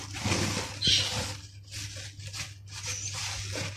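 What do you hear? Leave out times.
Paper kitchen towel rustling and rubbing over sausages on a plate as they are patted dry, in several faint scratchy stretches.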